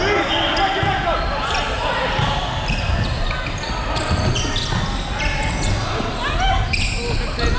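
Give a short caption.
Indoor volleyball play in a large, echoing hall: the ball is struck and bounces, and players' voices call out over the court.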